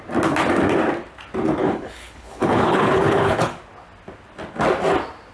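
Scissors slitting the packing tape along the top of a cardboard box, in about four scraping strokes, the longest lasting about a second, some two and a half seconds in.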